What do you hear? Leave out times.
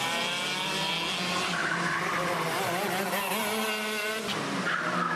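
Racing go-kart engines running hard, their pitch rising and falling repeatedly as the karts accelerate and back off. The sound jumps abruptly several times.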